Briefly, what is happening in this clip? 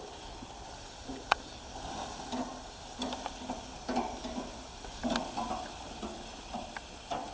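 Chicken pieces sizzling on hot grill grates while metal tongs turn them over, with repeated clicks and scrapes of the tongs on the grates.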